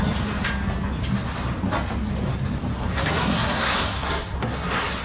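Longhorn cattle hooves clomping down a livestock trailer's ramp, with knocks and rattles from the trailer. A longer scraping noise comes about three seconds in.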